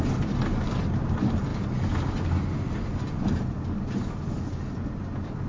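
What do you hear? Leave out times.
Car driving across a gravel car park, heard from inside the cabin: a steady low engine and road rumble with the tyres rolling and crackling over loose gravel.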